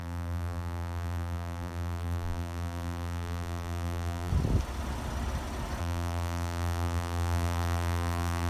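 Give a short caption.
The 3.5-litre V6 of a 2012 Ford F-150 idling steadily.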